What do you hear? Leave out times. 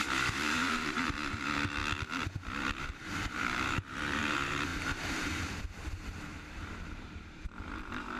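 Off-road dirt bike engine running hard, revving up and falling back again and again as the rider works through the woods. Frequent short knocks and rattles run through it from the rough trail.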